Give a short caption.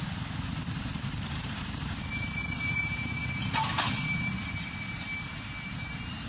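Trams and road traffic in a city street.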